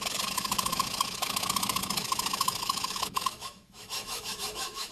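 A hand-held file or abrasive rasping against a metal workpiece turning in a lathe chuck, a fast, even scraping over the lathe's running hum. The heavy scraping stops about three seconds in, then lighter, broken strokes follow.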